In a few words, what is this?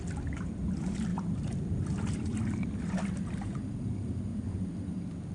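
water splashing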